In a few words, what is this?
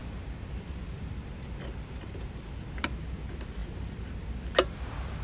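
oil lantern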